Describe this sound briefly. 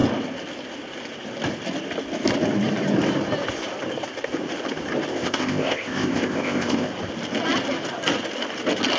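A group of children and adults chattering and calling at once, indistinct, as they lift and carry a canoe.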